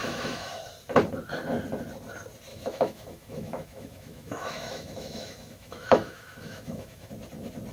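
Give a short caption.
Fingertips rubbing and picking old weatherstrip adhesive off the painted steel edge of a 1978 Pontiac Trans Am door after it was soaked with WD-40, with scattered sharp clicks, plus heavy breathing close by.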